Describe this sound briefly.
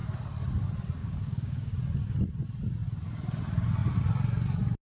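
Motorbike traffic on a road.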